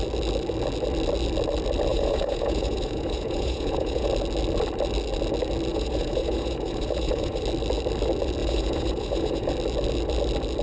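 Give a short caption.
Steady, muffled rumble and rattle of a road bike's tyres and frame on rough asphalt, picked up through a camera mounted on the handlebars.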